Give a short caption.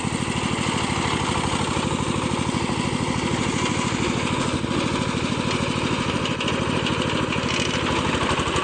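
Forte 240 mini tractor's engine running steadily under load as it drives a rear-mounted rotary tiller through the soil.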